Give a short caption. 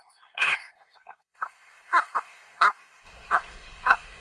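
Javan pond heron (blekok sawah) calls played as a lure: harsh croaking calls repeated again and again.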